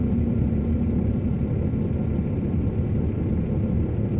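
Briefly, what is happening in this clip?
Caterpillar C13 ACERT diesel engine of an MCI D4500CL motor coach running steadily, heard from inside the bus: a continuous low drone.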